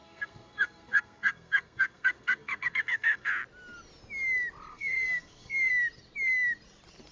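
Caatinga bird songs. A scaled dove's descending coo comes right at the start, then a long series of sharp notes that speed up like a bouncing ball, then four clear down-slurred whistles at an even pace.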